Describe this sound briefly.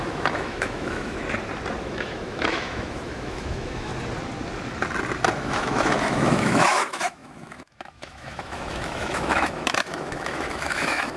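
Skateboard wheels rolling on asphalt, with sharp clacks of the board popping and landing during tricks.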